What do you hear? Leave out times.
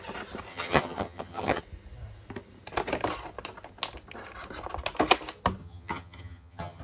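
Clear plastic blister tray crackling and clicking in irregular bursts as a figure and its parts are worked out of it by gloved hands.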